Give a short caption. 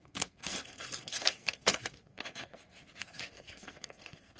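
A sheet of lined notebook paper being handled and folded, crinkling and rustling in short, irregular bursts with a few sharper snaps.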